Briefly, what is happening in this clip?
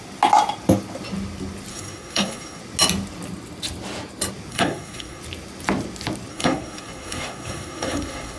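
Kitchen utensils and dishes knocking and clinking in an irregular series of short taps, about a dozen in all.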